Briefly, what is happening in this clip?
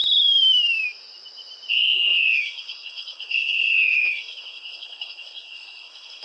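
Wild birds calling.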